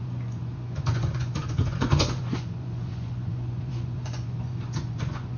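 Computer keyboard keys tapped while a password is typed into a terminal. A quick run of keystrokes comes about half a second in and lasts under two seconds, followed by a few single taps near the end.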